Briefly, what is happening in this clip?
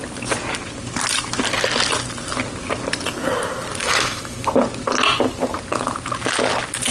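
Close-miked biting and chewing of crispy-coated garlic fried chicken: a dense run of crackling crunches, uneven in rhythm.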